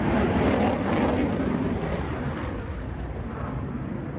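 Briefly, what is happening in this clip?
Very loud jet noise from an F-35C Lightning II's single Pratt & Whitney F135 afterburning turbofan, a dense rushing sound that swells and fades several times.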